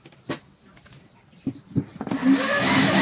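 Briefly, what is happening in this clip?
Cordless drill run in a series of short bursts.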